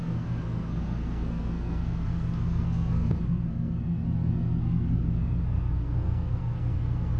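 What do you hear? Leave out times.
Air conditioner running with a steady low hum.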